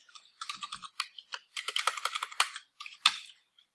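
Typing on a computer keyboard: a quick run of keystrokes, then one louder key strike a little after three seconds in.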